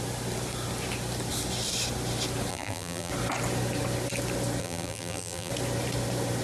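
A Mi-ki dog chewing a dried chicken strip: scattered wet crackles and a few sharp crunches, the loudest a little before halfway, over a steady low hum.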